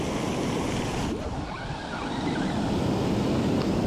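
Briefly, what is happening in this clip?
Ocean surf breaking and rushing, with wind buffeting the microphone.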